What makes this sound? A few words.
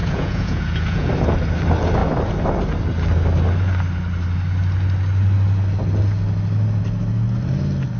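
truck engine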